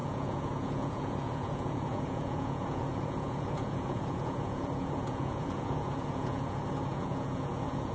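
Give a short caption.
Truck engine idling steadily, a constant hum that holds one pitch throughout.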